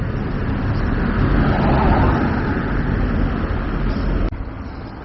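A road vehicle passing close by: tyre and engine noise over a low rumble swells to a peak about halfway, then eases. The sound drops off suddenly about four and a half seconds in.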